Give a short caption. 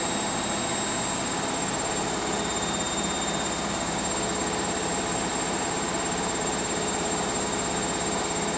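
Bush WMNSN612W washing machine on its spin cycle.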